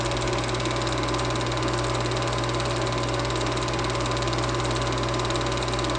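Super 8 film projector running: a steady motor hum with a fast, even clatter.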